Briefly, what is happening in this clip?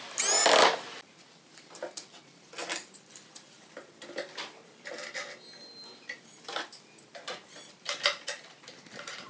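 Cordless drill-driver running in about eight short bursts, its motor pitch rising and falling with each trigger pull, as it drives screws into a wooden drawer box. Faint clicks and knocks of wood and tools being handled come before and after.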